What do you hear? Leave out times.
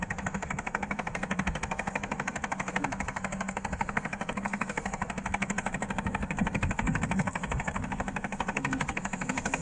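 A small engine running steadily with a fast, even chugging beat that never stops or changes.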